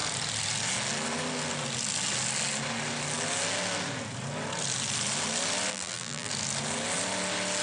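Demolition derby cars' engines revving hard, the pitch rising and falling in repeated surges about every second or two.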